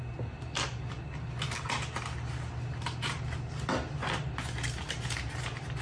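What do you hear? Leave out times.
Cardboard packaging and small plastic camera parts being handled on a tabletop: scattered clicks, taps and rustles, over a steady low hum.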